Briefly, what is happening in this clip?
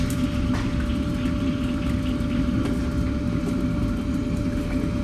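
Commercial wok range running: a steady low roar from the gas burner and its blower fan, with a constant hum. Hot oil sizzles underneath as diced food fries in the wok.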